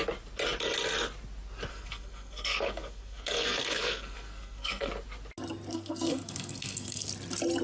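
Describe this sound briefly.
A stainless steel bowl knocked and scraped about on a wooden floor by a cat's paw, in irregular metallic clatters.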